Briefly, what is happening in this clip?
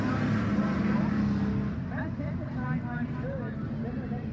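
Street stock race cars running around a dirt oval, engines droning steadily and swelling louder as the pack passes close, with voices mixed in.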